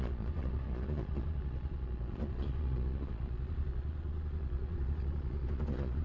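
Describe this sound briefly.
Adventure motorcycle engine running at low, steady revs on a rough rocky dirt track, with stones and the bike clattering over the rocks.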